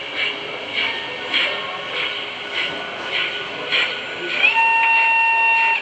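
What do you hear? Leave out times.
Sound of an O-scale model steam tank locomotive.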